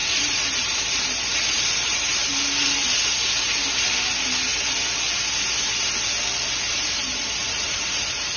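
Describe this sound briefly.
Crushed pineapple and its juice sizzling in a hot cast-iron skillet of melted butter and brown sugar, giving off steam. A steady hiss that slowly dies down.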